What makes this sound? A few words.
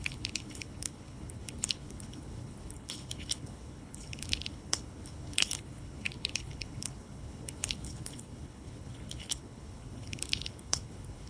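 slime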